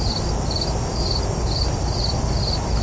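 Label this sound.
insect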